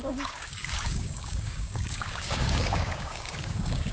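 Shallow muddy water sloshing and splashing as someone wades and gropes with his hands for fish, over a low rumble of wind on the microphone.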